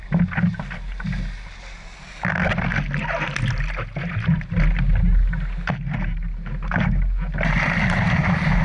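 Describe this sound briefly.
Whitewater rushing and splashing over a surfboard, heard through a board-mounted action camera, with a heavy low rumble of water and wind buffeting the camera housing.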